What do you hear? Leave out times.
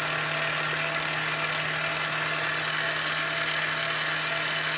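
Electric mixer motor running steadily while beating cake batter.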